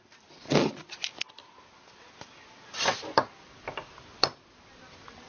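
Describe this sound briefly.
A foil sweet wrapper crinkling as it is unwrapped by hand, in several short bursts of rustling, with a few light taps as the chocolate is set down on the kitchen worktop.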